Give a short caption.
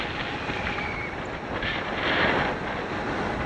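Wind buffeting the microphone of a camera flying along a bluff, with a faint wavering whistle.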